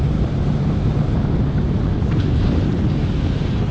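Small fishing boat underway at speed: steady outboard engine drone under heavy wind buffeting the microphone, with water rushing past the hull.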